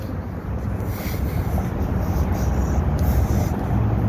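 Low steady rumble of street traffic, slowly growing louder.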